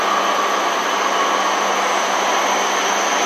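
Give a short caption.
E6 series Komachi shinkansen, coupled to an H5 series Hayabusa set, pulling slowly into a station platform: a steady rush of rolling and running noise with a high steady whine, growing a little louder as the train draws nearer.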